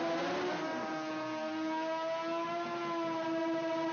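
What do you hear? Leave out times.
Rotary-engined drag cars running hard.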